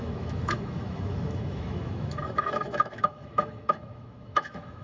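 Hand tools and steel suspension parts clinking under a car: a run of sharp metallic clicks, about three a second from a little past halfway, then two more near the end, over a steady low hum.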